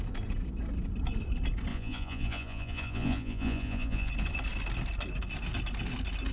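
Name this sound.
boat engine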